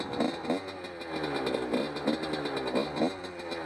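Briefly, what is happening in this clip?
1997 Yamaha YZ125 125cc two-stroke single engine being ridden gently.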